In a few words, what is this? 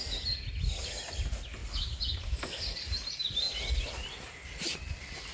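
ambience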